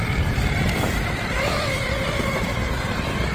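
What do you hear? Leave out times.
Axial Wraith RC rock crawler's Fusion 1800 brushless motor and geared drivetrain whining as it climbs a rock on a 2S battery, the pitch rising and falling with the throttle, over a steady low rumble.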